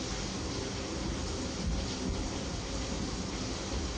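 Steady hissing background noise, with one dull low thump about two seconds in.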